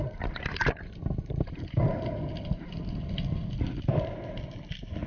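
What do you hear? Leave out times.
Water rushing and swishing around an underwater camera housing as the diver moves.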